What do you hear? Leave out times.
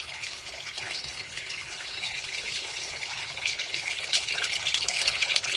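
Water from a garden hose pouring and splashing into a partly filled tank, a steady gushing fill.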